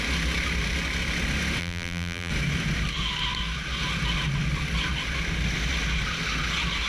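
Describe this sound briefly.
Racing kart engine running at speed, heard from the kart itself with heavy wind and road rumble; the engine note rises and falls faintly through the corners. Tyres on the wet track add a spray hiss.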